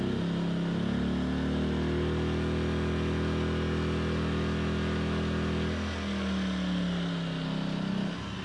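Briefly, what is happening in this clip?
Firman W2000i inverter generator's single-cylinder four-stroke engine revving up in steps as a 1500 W heater load hits it, holding a steady higher speed without overloading.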